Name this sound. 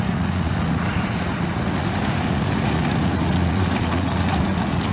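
truck engine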